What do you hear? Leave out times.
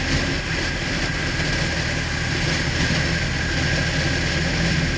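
Motorcycle engine running steadily at cruising speed, with wind and road noise rushing over the bike-mounted microphone.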